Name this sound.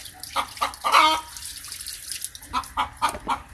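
chicken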